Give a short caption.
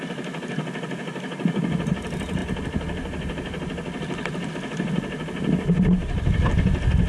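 A boat's engine idling steadily, with occasional short clicks and knocks.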